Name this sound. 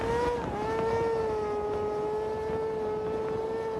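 motorcycle engine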